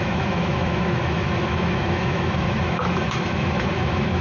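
A fan running with a steady hum, with a few light clicks a little after three seconds in and another near the end.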